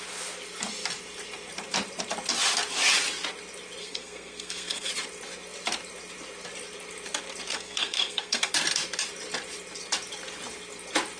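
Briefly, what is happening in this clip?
Plastic clicks, knocks and rattles as a hand handles the cover and hinged front panel of a Technicolor Showcase Magnetic 2000MC Super 8 cartridge projector, over a steady low hum. The clatter comes in short clusters.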